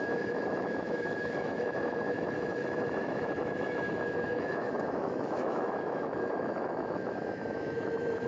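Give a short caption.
Metro Board electric skateboard's motor whining at two steady pitches over the steady roar of its wheels rolling on asphalt, carrying a rider uphill.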